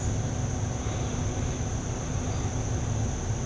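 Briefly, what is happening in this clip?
Steady, high-pitched chirring of an insect chorus in the grass, over a low rumble.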